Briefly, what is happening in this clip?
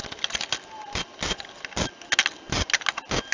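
MIG welder crackling and spitting in short, irregular runs as a steel repair patch is welded into a car's rusty floor pan.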